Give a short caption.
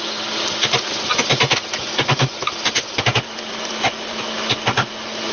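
A steel hammer repeatedly strikes a Japanese chisel that is chopping into a timber beam to cut the female side of a kabuto-ari (helmet dovetail) joint.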